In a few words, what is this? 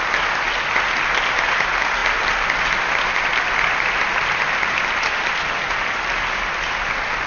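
audience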